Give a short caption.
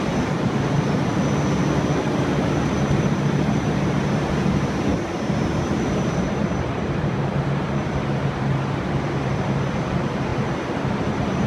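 Steady, loud rush of industrial machinery running, with a low hum and a thin high whine held throughout.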